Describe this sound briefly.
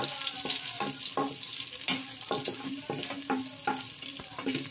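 Minced garlic sizzling in hot oil in a stainless steel pot, with a wooden spatula scraping and knocking against the pot, each knock ringing briefly off the metal.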